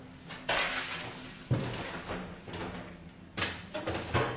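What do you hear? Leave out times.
Irregular knocks and clattering as bakers work a deck oven, handling trays, oven doors and loaves of bread, over a steady low hum.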